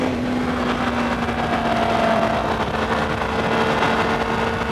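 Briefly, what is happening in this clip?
Motorcycle engine at track speed, heard from on board, its note falling and rising with throttle and gear changes.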